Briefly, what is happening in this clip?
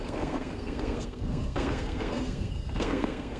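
A Commencal Meta TR full-suspension mountain bike rolling along dirt singletrack, heard from a camera on the bike: a steady low rumble of tyre and trail noise with many small clicks and knocks.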